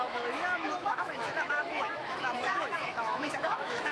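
A woman talking, with crowd chatter behind her.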